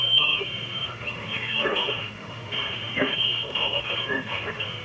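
Receiver audio from the HamSphere computer ham-radio program playing through computer speakers: hiss and crackle with a few short swells, thin-sounding with the top cut off, over a steady low hum.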